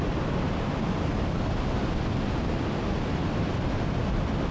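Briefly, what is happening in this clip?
Steady rushing of Sekinoo Falls, a broad waterfall pouring in several streams over a rock ledge into a pool.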